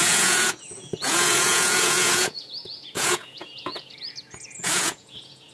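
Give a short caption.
Cordless drill boring through a clear plastic disc.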